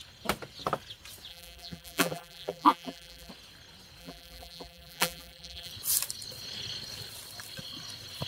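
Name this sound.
bamboo strips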